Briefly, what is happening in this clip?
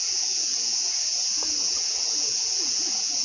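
Steady, unbroken high-pitched insect chorus, an even hiss that holds at one level throughout.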